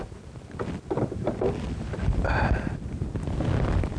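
Water splashing and sloshing as a peacock bass, held by the jaw at the side of a kayak, is worked in the water and beats its tail during release, with scattered knocks of handling against the hull. A short pitched sound comes about two and a half seconds in.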